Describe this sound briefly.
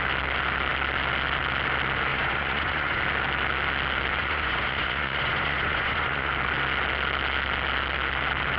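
Single-engine light aircraft's piston engine and propeller running steadily in flight, heard inside the cockpit under a loud, even rush of airflow noise.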